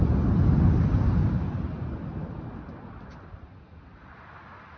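Wind buffeting the microphone: a gust that comes on suddenly, peaks about a second in and dies away over the next few seconds, with a softer wash of surf rising near the end.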